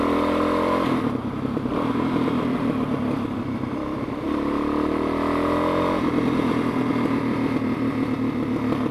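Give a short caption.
Dirt bike engine running under way on a loose trail, its pitch rising and falling again and again as the throttle is opened and closed.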